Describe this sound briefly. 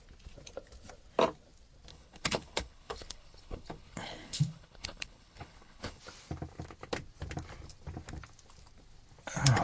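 Irregular light clicks and knocks of a screwdriver and hands working on hose clamps and hoses, with a few sharper knocks spread through.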